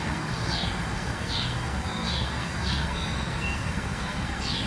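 A small bird chirping faintly over and over, each chirp short, high and falling in pitch, about once a second, over a low steady hum.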